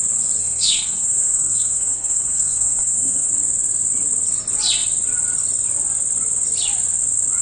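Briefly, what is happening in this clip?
Crickets trilling as one continuous high-pitched sound.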